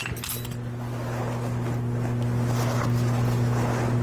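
Metal netting needles and wooden gauge blocks set down on a carpeted floor with a couple of light clicks. Soft handling noise follows over a steady low hum.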